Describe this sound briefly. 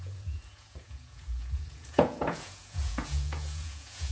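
Minced beef sizzling in a frying pan while being stirred with a wooden spoon, the spoon scraping and knocking against the pan at irregular moments.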